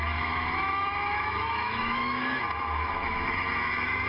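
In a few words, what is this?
motorcycle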